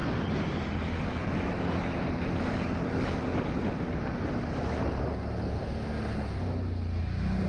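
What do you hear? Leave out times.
ATV engine running under way, its pitch rising and falling again and again as the throttle opens and closes.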